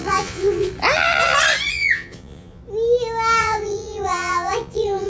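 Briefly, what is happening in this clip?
A toddler singing in a high voice in long, held notes.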